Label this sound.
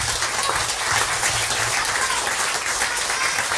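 audience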